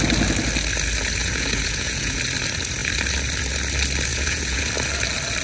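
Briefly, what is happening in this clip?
Steady hiss of water spraying from a garden hose during deep watering.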